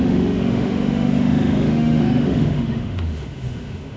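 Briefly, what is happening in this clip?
2018 GM Duramax L5P V8 turbodiesel pulling under full load on a chassis dyno on its stock tune, its pitch climbing slowly as the ramp run carries it up toward 3,000 rpm.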